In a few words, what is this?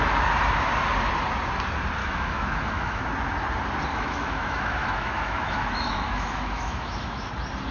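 cat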